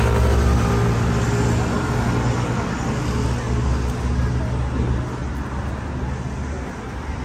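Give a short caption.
Street traffic noise, with a city bus passing close by.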